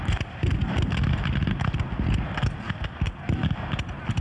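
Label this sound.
horse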